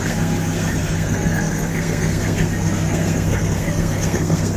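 Water running steadily from a handheld shower sprayer into a bathtub, over a constant low hum.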